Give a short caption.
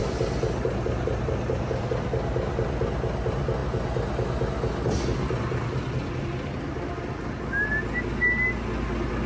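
Foden truck's diesel engine running steadily at idle while warming up, with an even pulsing throb.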